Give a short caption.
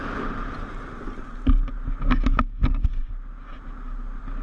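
ATV engine running steadily under throttle.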